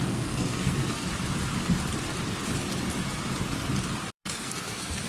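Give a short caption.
Steady heavy rain with rolling thunder.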